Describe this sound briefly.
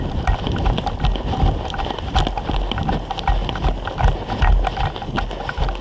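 Footsteps crunching through snow at a brisk pace, an irregular run of thuds and crunches with heavy low knocks.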